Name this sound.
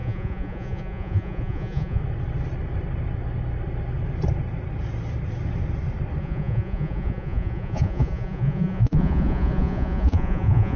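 car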